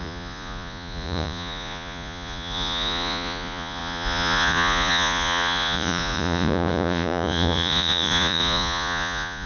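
Small brushed electric motor of a 1/18-scale RC short course truck whining, its pitch rising and falling as the throttle changes, with a louder rushing noise from wind on the microphone around the middle.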